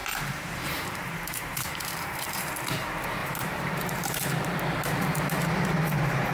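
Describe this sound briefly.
Cracked glass touch panel of a tablet being pried away from its frame with pry tools: scattered sharp clicks and crackles of the glass cracking and the tools catching, with several louder snaps along the way, over a faint low hum.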